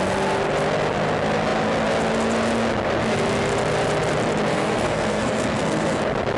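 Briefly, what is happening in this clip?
Race car engine heard from onboard, running hard at racing speed. The engine note rises as it accelerates and falls away as it backs off, over a constant loud rush of noise.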